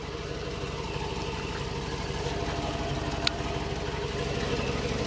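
A 2004 Chevy Tahoe's V8 running steadily, heard inside the cabin, with no whine from the rear end: the differential's worn pinion bearing has been replaced and the noise is fixed. A brief click about three seconds in.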